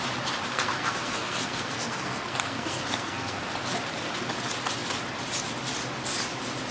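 Banana leaves rustling and crinkling faintly as they are folded and rolled by hand into a wrapper, in many small irregular crackles.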